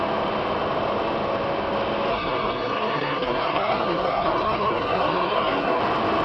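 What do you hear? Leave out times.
Machinery of a wood pellet production line running: a steady, loud industrial drone from motors and fans.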